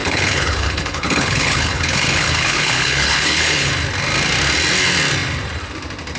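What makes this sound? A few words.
motorcycle engine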